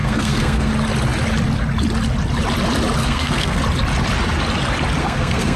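Small sea waves lapping and splashing against shoreline rocks, over a low rumble. A faint steady hum sounds for the first couple of seconds.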